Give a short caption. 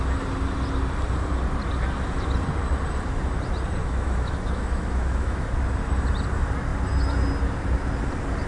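Wind rumbling on the microphone, with a faint on-and-off drone from the distant model flying boat's motors and a few faint high bird chirps.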